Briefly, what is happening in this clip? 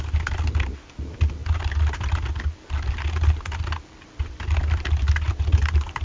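Typing on a computer keyboard: runs of rapid keystrokes broken by short pauses.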